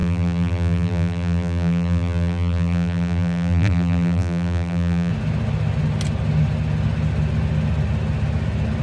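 A steady low hum that does not change, with a few faint sharp clicks, one about three and a half seconds in and another about six seconds in.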